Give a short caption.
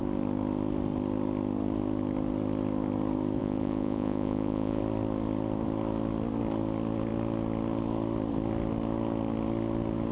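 Pit bike's small single-cylinder four-stroke engine running at steady throttle while riding.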